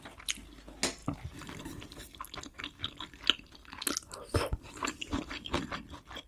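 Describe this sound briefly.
Close-miked chewing and wet mouth sounds of a person eating kimchi stew with pork, with many irregular sharp clicks and smacks.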